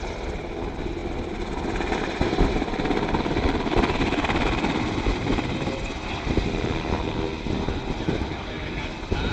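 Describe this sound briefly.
Sikorsky UH-60 Black Hawk helicopter running.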